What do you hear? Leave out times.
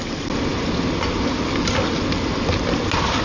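Sweet potato strips frying in hot oil in a pan.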